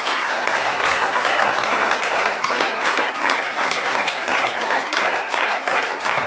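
Studio audience applauding: many hands clapping in a dense, steady patter that begins suddenly.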